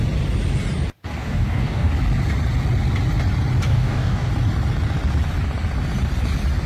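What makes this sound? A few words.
engine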